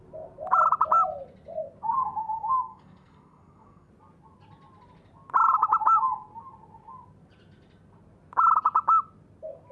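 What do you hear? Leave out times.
Zebra dove (perkutut) calling.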